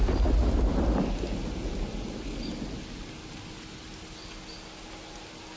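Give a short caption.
Steady rain with thunder.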